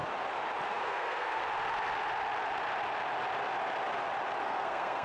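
Football stadium crowd cheering a goal, a steady, even wall of noise.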